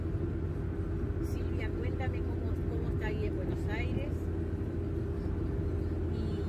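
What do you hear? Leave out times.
Steady road and engine noise inside the cabin of a minivan travelling at highway speed, a constant low drone.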